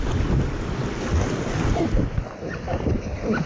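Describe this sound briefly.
Rushing river water as a sit-on-top kayak runs a small rapid, with water splashing against the hull and wind on the microphone.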